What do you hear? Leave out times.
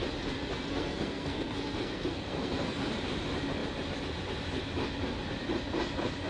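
Norfolk Southern freight train's cars rolling past, a steady continuous rumble of wheels on rail.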